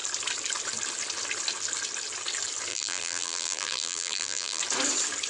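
Potatoes simmering in a spiced broth in a metal pot, the liquid bubbling and popping with many small ticks. A metal spatula stirs through it, now and then clicking against the pot.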